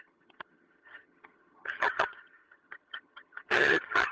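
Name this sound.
voice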